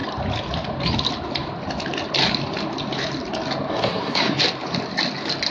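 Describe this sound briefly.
Plastic courier mailer bag rustling and crinkling as hands open it and rummage inside, in irregular bursts of crackles.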